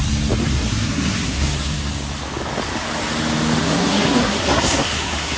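Truck engine running in a steady low drone while driving on a rain-soaked road, with a hiss of tyres and rain over it.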